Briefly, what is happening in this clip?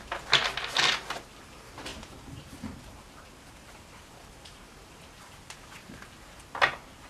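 A deck of cards being shuffled by hand.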